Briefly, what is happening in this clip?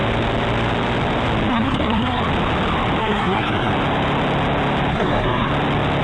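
Onboard sound of a racing kart's engine at race speed, loud and distorted. The engine note drops off for corners and climbs again under acceleration, a few times.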